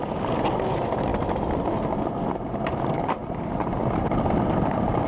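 Skateboard wheels rolling over brick paving: a steady rumble with a few sharp clicks.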